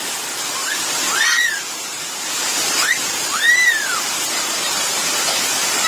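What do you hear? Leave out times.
Heavy rain falling steadily on foliage, a loud continuous hiss.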